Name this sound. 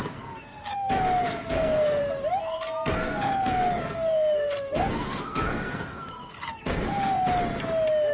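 siren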